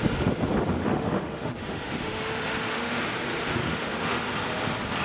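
Wind buffeting the microphone: a steady rushing noise with a low rumble.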